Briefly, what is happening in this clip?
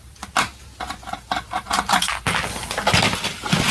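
Metallic clinks, clicks and rattles of an ATX computer power supply being taken apart: a screwdriver on the board's screws and the steel case and circuit board being handled as the board is lifted out.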